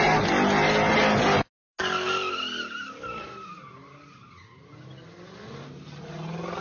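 Car engine revving hard with its tyres spinning, cut off abruptly about one and a half seconds in; then another car drifting, with tyres squealing in wavering, falling tones over a revving engine, quieter than the first.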